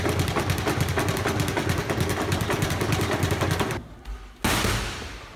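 Leather speed bag being punched in a fast, even rattle. It stops about three and a half seconds in, and a few single hard smacks follow, boxing gloves striking focus mitts, the first the loudest.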